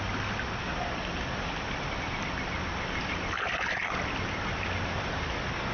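Green liquid poured from a plastic jar into the water of a pond filter barrel, a short splashing pour of about half a second a little under three and a half seconds in, over a faint steady trickle of circulating water.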